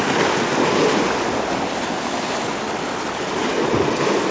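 Small sea waves washing against a rocky shore, a steady rushing surf with gentle swells, mixed with wind on the microphone.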